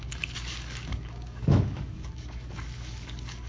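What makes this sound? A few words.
eating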